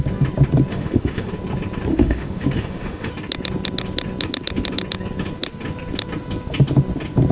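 Computer keyboard and mouse clicking during text editing, with a quick run of about a dozen sharp clicks in the middle, over a faint steady hum.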